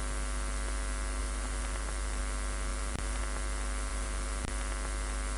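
Steady electrical mains hum with a stack of buzzing overtones. It cuts out for an instant twice, about three seconds in and again a second and a half later.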